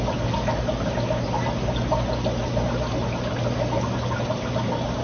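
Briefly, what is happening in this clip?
Steady trickle of water running into an aquarium, as from a filter return, with a low steady hum underneath.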